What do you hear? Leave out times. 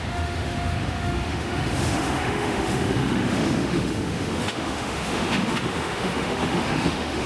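Long container freight train passing at speed.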